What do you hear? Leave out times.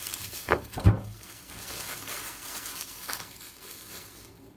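Plastic shrink wrap being torn and crinkled off a hard plastic tool case.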